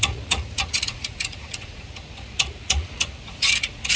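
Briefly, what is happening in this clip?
Hand socket ratchet clicking through a long run of quick strokes as a bolt on a rear brake caliper is turned.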